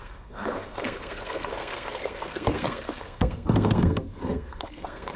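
Musky thrashing in a landing net at the side of a canoe, splashing water, with a few sharp knocks against the canoe about two and a half to three and a half seconds in.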